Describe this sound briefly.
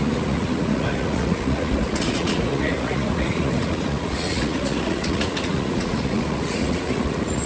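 Steady rumbling room noise.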